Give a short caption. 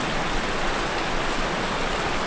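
Strong wind rushing through forest trees: a steady hiss that surges a little up and down.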